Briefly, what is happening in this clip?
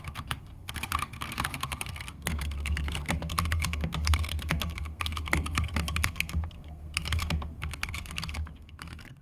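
Typing on mechanical keyboards.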